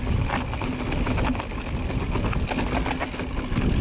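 Mountain bike riding down a steep, technical rocky trail: a continuous low rumble with frequent sharp clatters as the tyres and frame hit rock.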